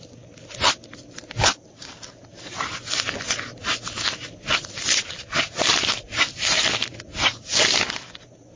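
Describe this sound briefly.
Hands squishing, stretching and folding glossy slime: quick wet clicks and crackling pops from trapped air, coming in dense flurries.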